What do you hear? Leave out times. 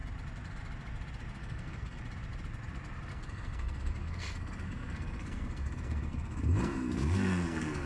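1985 Suzuki ZR50S's small two-stroke single idling through an aftermarket Micron exhaust.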